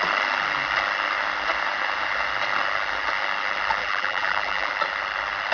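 Static hiss from a Philips Philettina DL-384 transistor radio's small speaker as it is tuned between stations, with a few sharp crackles.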